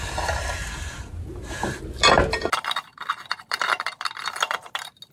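Metal clinks and light scraping of a spanner wrench working the steel retainer nut on a Mercruiser outdrive upper unit as it is turned clockwise to tighten: one sharp clink a little past two seconds in, then a run of small, irregular ticks.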